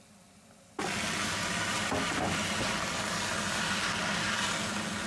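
Leafy greens sizzling in hot oil in a nonstick frying pan as they are stirred with a spatula, with a few light knocks. The sizzle starts suddenly about a second in, after a quiet moment.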